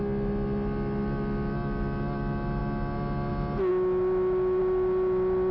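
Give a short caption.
Porsche Cayman GT4 RS's 4.0-litre naturally aspirated flat-six heard from inside the cabin at high revs.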